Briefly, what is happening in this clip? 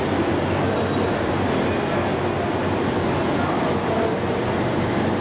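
Industrial laundry machinery running with a loud, steady hum and rumble.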